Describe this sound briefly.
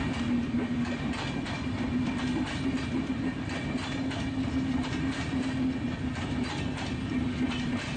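Intercity passenger train coaches rolling past at speed, wheels clicking steadily over the rail joints with a constant rumble.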